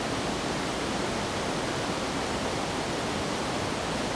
Pubu, 烏來里, Wulai Dist., New Taipei City - Waterfalls and rivers
Facing the waterfall, Traffic sound, Birds call, Waterfalls and rivers
Zoom H2n MS+ XY